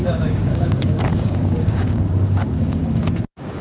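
A steady low rumble with brief snatches of a voice. The sound cuts out completely for a moment near the end.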